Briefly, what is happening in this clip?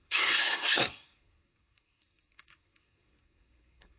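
Cordless power driver running screws into wooden rack timbers.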